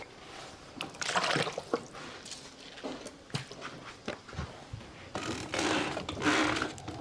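Water pouring and sloshing as food is washed in a basin, in two longer spells of splashing, with scattered clicks and knocks of handling in between.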